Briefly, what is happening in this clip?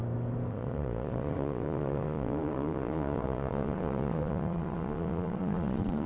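Nissan March NISMO S's 1.5-litre four-cylinder engine heard from inside the cabin, pulling under acceleration with its note slowly climbing.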